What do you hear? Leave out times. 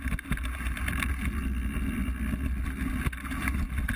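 Wind buffeting the microphone of a camera riding on a mountain bike as it rolls fast down a rough dirt trail, with tyre rumble and frequent clicks and rattles from the bike over bumps.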